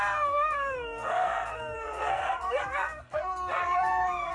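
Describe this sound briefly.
Dogs howling.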